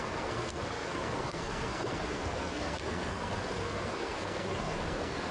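Mountain stream rushing steadily over rocks in shallow riffles and small cascades.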